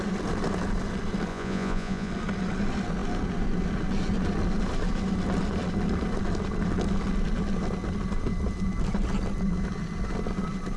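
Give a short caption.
Commander electric unicycle being ridden on a dirt trail: a faint hub-motor whine that wavers with speed over the steady rumble of the tyre on dirt and gravel.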